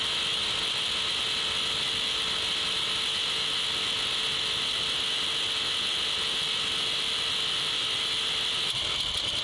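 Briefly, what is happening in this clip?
Trophy truck's race engine running hard, with tyre and wind noise, heard from an onboard camera.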